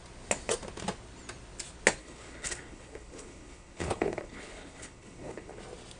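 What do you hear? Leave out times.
Small metallic clicks and taps as a T15 Torx screwdriver backs the screw out of a ratchet's swivel joint.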